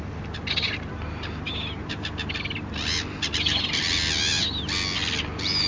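Gulls calling in short, high, wavering calls again and again, most crowded about four seconds in, over a steady low drone.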